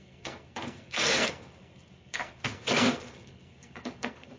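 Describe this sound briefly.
Cordless drill-driver with a nut-driver bit backing screws out of a furnace secondary heat exchanger's cover plate, in a string of short whirring bursts.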